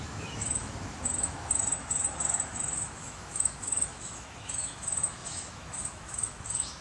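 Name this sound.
chirping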